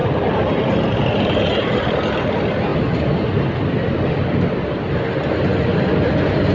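Indian Railways passenger coaches rolling slowly past at close range: a steady rumble of wheels on the rails.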